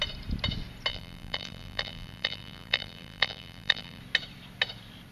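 A series of about eleven sharp, evenly spaced clicks, roughly two a second, growing louder toward the later part and stopping just before the end.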